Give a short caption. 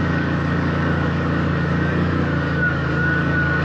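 Side-by-side UTV driving steadily on a trail: a low engine drone with a high whine that wavers in pitch above it, and a few brief knocks.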